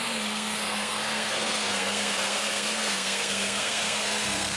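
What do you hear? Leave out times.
Diesel pulling tractor at full throttle, dragging the weight-transfer sled down the track. Loud.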